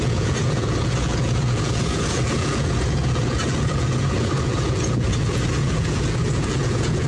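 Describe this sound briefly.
A passenger jeepney's diesel engine running steadily, with road and cabin noise, heard from inside the open-sided passenger compartment as a loud, even drone.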